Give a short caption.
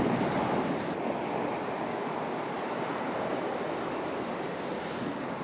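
Surf breaking and washing up the beach, with wind buffeting the microphone; the wash swells and eases, and changes abruptly a few times.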